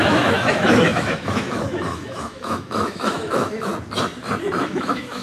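Audience laughter that breaks into quick, pulsing bursts of about four a second.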